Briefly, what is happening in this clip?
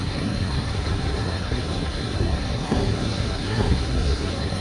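NS SGM Sprinter electric train running, heard from inside the driver's cab.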